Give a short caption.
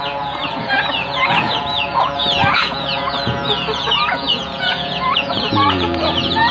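Backyard poultry flock of chickens, turkeys and ducks calling.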